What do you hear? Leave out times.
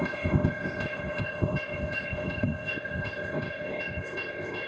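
Railroad grade-crossing warning bell ringing steadily as the crossing activates.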